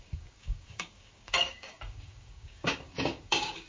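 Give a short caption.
Metal spoon scraping and clinking against a ceramic baking dish while spreading mashed potato, in a series of short strokes.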